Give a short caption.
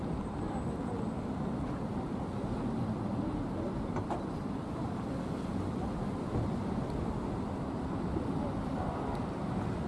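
Steady city road traffic: buses and cars passing on a wet road.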